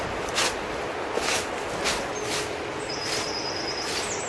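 A bristle broom swept in short strokes over a dirt and grass path, a stroke every half second to second. In the second half a small bird sings a high phrase: a held note, then a quick run of falling notes.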